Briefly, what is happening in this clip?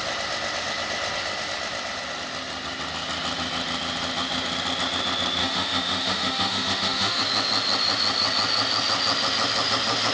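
International pro field pulling tractor's engine running loud and building.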